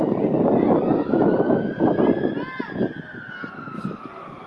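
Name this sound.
siren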